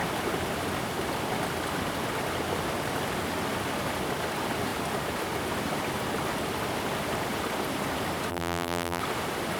初英親水生態公園, 南華村 - Streams
Streams of sound, Hot weather
Zoom H2n MS+XY
Hualien County, Taiwan